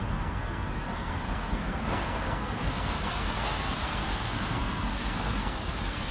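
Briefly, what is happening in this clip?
Automatic tunnel car wash running.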